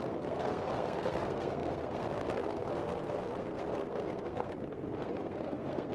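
Wind buffeting the microphone: a steady rushing noise with no clear pitch.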